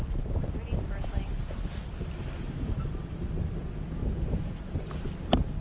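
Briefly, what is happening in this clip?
Wind buffeting the microphone of a camera riding on a parasail in flight: a fluctuating low rumble throughout.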